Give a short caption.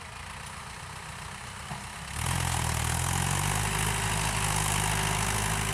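Mahindra Arjun Novo 605 tractor's four-cylinder diesel engine running steadily while it pulls a tine cultivator through ploughed soil.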